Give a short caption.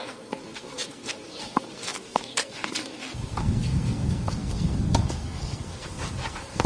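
Tennis balls struck by rackets and bouncing on a clay court during rallies, a series of sharp pops.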